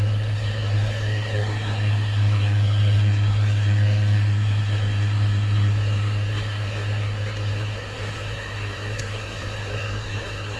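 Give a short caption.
A New Holland tractor's engine and the hydraulically driven flail head of a Shelbourne Reynolds arm-mounted hedge cutter run steadily while cutting ditch-bank grass.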